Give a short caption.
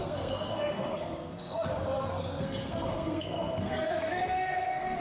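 On-court sound of a basketball game in a large hall: the ball bouncing on the hardwood floor in short, sharp knocks, with players and coaches calling out and echoing through the gym.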